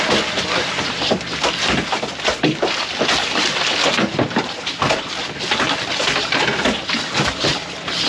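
Irregular knocks, taps and splashing aboard a small fishing boat at sea, several a second, over a faint steady low engine hum.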